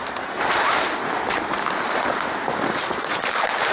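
Footsteps through dry, matted grass and fallen twigs, with irregular crackling and snapping of brittle stems underfoot, thickest near the end.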